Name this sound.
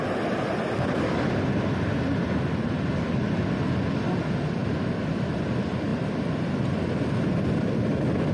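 ocean waves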